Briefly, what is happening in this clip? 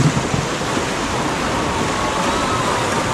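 Steady rush of river rapids, white water churning around an inflatable raft as it runs downstream.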